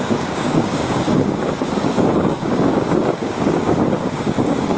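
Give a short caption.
Strong wind buffeting the microphone over choppy sea and breaking surf, a loud, steady noise that rises and falls in gusts.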